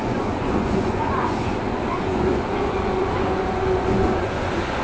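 Osaka Municipal Subway 66 series train running between stations, heard from inside the car: a steady rumble of wheels on rail and running gear, with a faint steady tone underneath.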